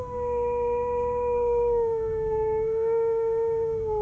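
A husky howling: one long howl that starts at once, holds a steady pitch, then slides lower near the end. The dog is coming round from anesthesia.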